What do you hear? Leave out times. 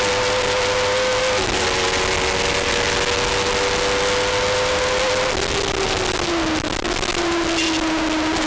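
On-board sound of a Kawasaki ZX-10R motorcycle-engined sports racer at racing speed: a steady high-revving engine note over heavy wind noise, the pitch climbing slowly along the straights.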